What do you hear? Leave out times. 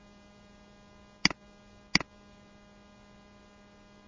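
Computer mouse clicks, each a quick press and release, in irregular clusters as strokes are written on screen.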